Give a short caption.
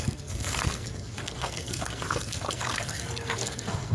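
Dry sand-cement chunks crumbling between hands and pouring as grit into a tub of water, with a dense run of gritty crackles, trickling and sloshing of wet slurry.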